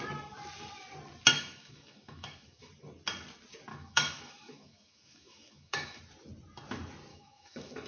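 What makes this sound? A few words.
potato masher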